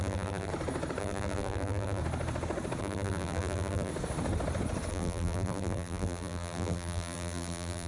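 Light helicopter's main rotor chopping and its engine running as it sets down on the pad and sits with its blades turning. Louder gusty bursts of rushing noise come in the second half, and the sound eases off near the end.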